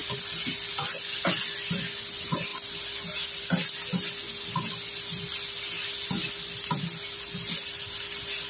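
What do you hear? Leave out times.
Diced pork sizzling in a stainless steel wok while a spatula stirs it, with scattered scraping clicks and a few louder knocks of the spatula against the pan.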